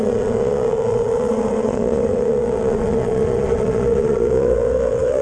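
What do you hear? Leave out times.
Motors of a 6S FPV racing quadcopter, heard from its onboard camera. After a few knocks and a short beep.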